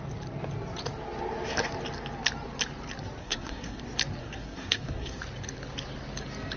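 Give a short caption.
Close-miked chewing of mutton and rice, mouth closed, with a steady run of sharp wet mouth clicks and smacks.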